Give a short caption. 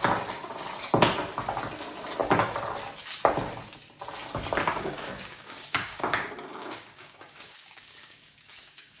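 Large backgammon checkers clacking against one another as they are handled and stacked in the hands, with repeated irregular clicks and knocks as they are set down on the board.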